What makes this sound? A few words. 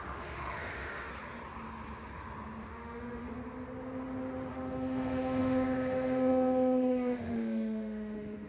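road traffic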